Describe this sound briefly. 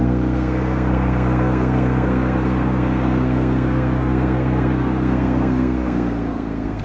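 Small outboard motor on an inflatable boat speeding up.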